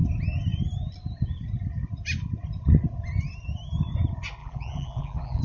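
Kite nestlings begging while being fed: short runs of thin, rising whistled calls, over a constant low rumble.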